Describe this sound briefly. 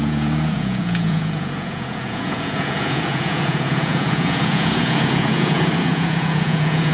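An old GAZ-69 jeep's engine revs up and down as it pushes through a reedy bog.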